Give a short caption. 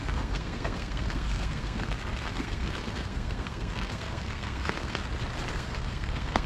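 Steady rain on a city street.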